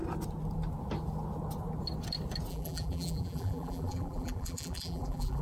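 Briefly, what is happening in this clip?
Scattered light metallic clicks and taps of hand tools as the vehicle speed sensor's two 10 mm mounting bolts are fitted back in.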